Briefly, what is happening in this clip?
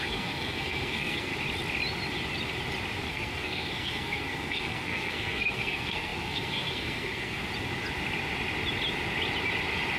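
Many small wild birds chirping and calling in short, quick notes over a steady background hiss, with a faint steady high tone under them.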